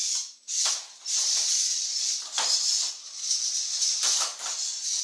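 VEX IQ robots driving on plastic field tiles and the bridge: the tracked robot's plastic tank treads and small motors running, a steady scraping, rattling hiss that breaks off briefly about half a second and a second in as the drivers stop and restart.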